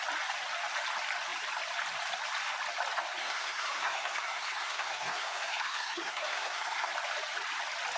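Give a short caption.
Shallow stream running steadily over rocks and gravel.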